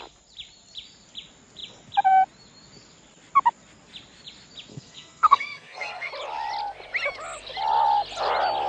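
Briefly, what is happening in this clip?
Meerkats calling: many short, falling chirps and peeps with clicks, building into the dense, overlapping chatter of a group.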